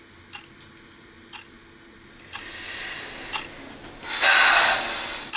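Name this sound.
clock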